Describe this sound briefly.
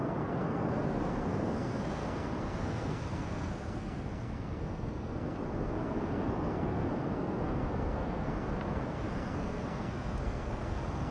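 Heavy surf breaking steadily on a cobble beach, with wind buffeting the microphone.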